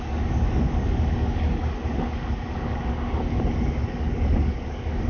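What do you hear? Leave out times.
EMD GP9 diesel-electric locomotive running as it slowly moves a cut of hopper cars, a steady low engine rumble.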